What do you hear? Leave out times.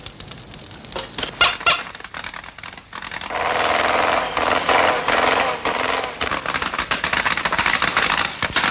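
A fire crackles softly in a stove.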